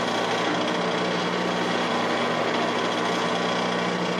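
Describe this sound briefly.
Metal lathe running steadily, its motor and spinning chuck giving a constant hum while a tailstock-held cutter bores into a muzzleloader breech plug.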